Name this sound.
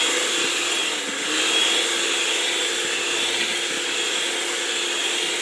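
hand mixer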